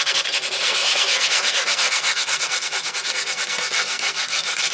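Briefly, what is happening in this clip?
Hand sanding with coarse sandpaper on the painted fuselage of a model airplane: quick, even back-and-forth scratching strokes.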